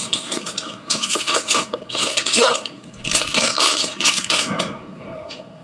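Soft rustling and scratchy clicks of a hand stroking and cupping an Indian ringneck parrot's feathers, with a single short rising squeak about two and a half seconds in.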